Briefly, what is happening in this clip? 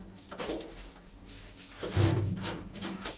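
Ceramic wall tiles being slid and pressed into combed tile adhesive.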